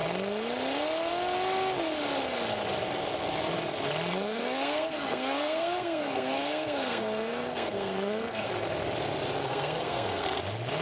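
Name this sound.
car engine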